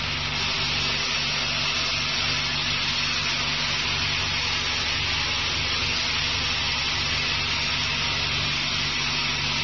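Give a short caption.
Sawmill saw ripping a wadang timber plank, a steady cutting hiss over the machine's constant low hum.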